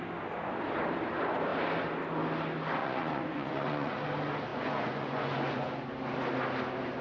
Sound effects > Other mechanisms, engines, machines
SWEARINGEN METROLINER Flyby 150Mts close.
Swearingen Metroliner N770TR Sierra West Airlines flyby, 150Mts close, last 2.77 miles for land procedure. Recorded with SONY IC Recorder. Mod. ICD-UX560F